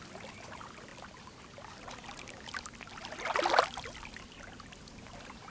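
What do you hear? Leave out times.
Small lake waves lapping and splashing at the water's edge.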